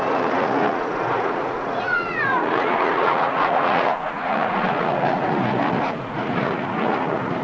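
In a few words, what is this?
airplane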